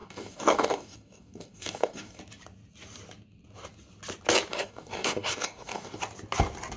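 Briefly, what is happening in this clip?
Cardboard and clear plastic packaging of a GoPro camera box rustling and crinkling as it is handled and opened and the inner tray is slid out of its sleeve. The handling noises are irregular, with a few louder crackles.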